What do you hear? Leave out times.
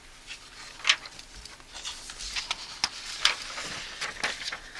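Sheets of paper being handled and turned over at a desk: a series of short, crisp rustles and clicks.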